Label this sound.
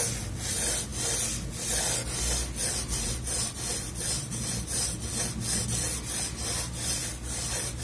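pencil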